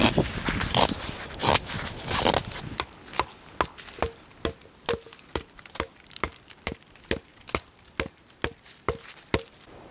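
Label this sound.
wooden stake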